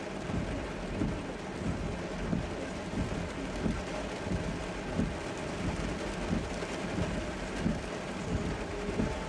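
Heavy rain on a moving car's windshield and roof, heard from inside the cabin: a dense, steady hiss with frequent irregular dull thumps, over road noise.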